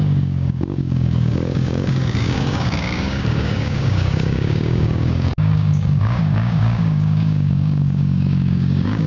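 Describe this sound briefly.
Racing ATV (quad) engines revving hard, their pitch rising and falling over and over with the throttle.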